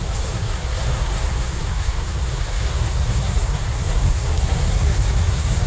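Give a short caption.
Wind buffeting the microphone in a steady low rumble, over small waves washing against shore rocks.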